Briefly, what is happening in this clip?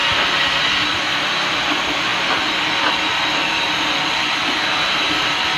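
iRobot Roomba robot vacuum running, a steady whirring hiss from its suction fan and brushes.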